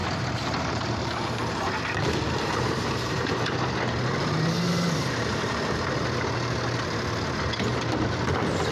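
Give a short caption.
Automated side-loader garbage truck running at the curb, its diesel engine idling steadily.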